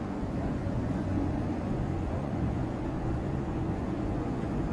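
Steady low machine hum under a constant wash of background noise.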